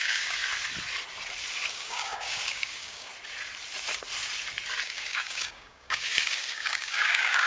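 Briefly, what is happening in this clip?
Hand trowel scraping across wet concrete in repeated strokes as a fresh slab is finished by hand.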